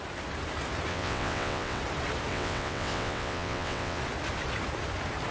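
Steady even outdoor hiss with no clear source, with a couple of faint ticks near the end.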